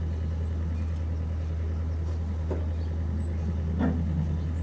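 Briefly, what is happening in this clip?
The Cummins six-cylinder turbodiesel of an M936A2 army wrecker idling steadily with a low hum.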